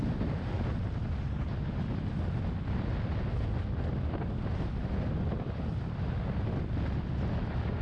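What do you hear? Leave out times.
Wind buffeting the microphone of a camera moving along a road: a steady low rumble with brief gusts, over road and traffic noise.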